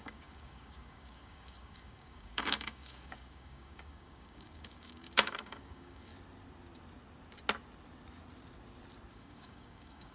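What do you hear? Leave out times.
Small pebbles clicking and rattling together in the hands as they are picked up and pressed into place one by one as a top dressing.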